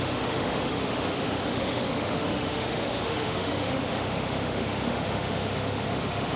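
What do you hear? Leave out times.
Citabria light aircraft's piston engine and propeller heard from inside the cockpit, a steady drone mixed with wind noise through descent and touchdown.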